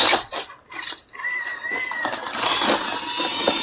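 Axial AX24 RC rock crawler with a Micro Komodo motor climbing over crumpled sheeting: a few short crinkling scrapes in the first second, then a thin, high whine from the motor and gears that sets in after about a second and holds steady.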